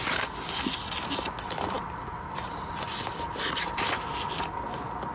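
Pages of a paperback manga volume being turned and handled: several soft paper rustles and light scrapes of fingers on paper.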